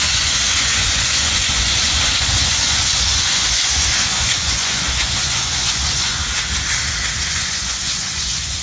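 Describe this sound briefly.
Steam train of heritage carriages and the Beyer-Garratt steam locomotive 6029 passing close by: steam hissing and wheels clicking over the rail joints.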